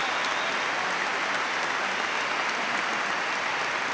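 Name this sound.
applause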